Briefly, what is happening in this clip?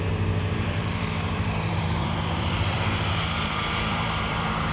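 An engine idling steadily.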